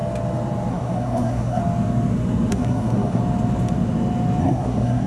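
Cabin noise inside a 700 series Shinkansen car on the move: a steady low rumble with a thin whine that rises slightly in pitch partway through.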